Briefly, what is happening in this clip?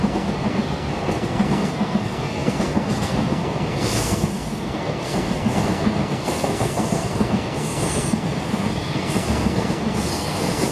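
Long freight train of container flatcars passing close by at speed: a steady rumble of wheels with clattering over rail joints.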